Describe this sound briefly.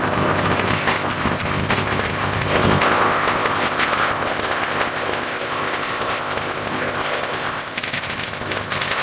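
A MEMU electric passenger train running at speed, heard from on board: a steady rushing of wheels on the track and passing air.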